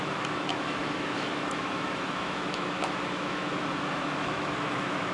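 Steady machine hum, like the drone of a fan, with a few sharp light clicks, the clearest about two and a half seconds in.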